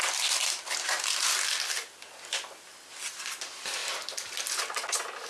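Craft stencils and their plastic packaging rustling and clicking as they are shuffled and laid down on a table, with one sharp click about two and a half seconds in and softer handling after it.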